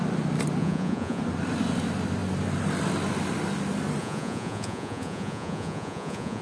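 Steady rumble of road traffic, a little louder through the first half. Over it come a few light clicks and the rustle of paper packaging being peeled off a button cell battery.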